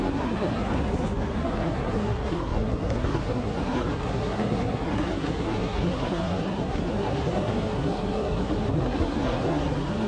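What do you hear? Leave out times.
Wind buffeting the microphone: a steady, loud low rumble that stays even throughout.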